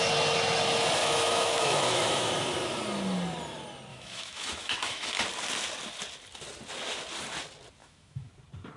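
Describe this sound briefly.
A vacuum cleaner runs with its hose in a car's footwell.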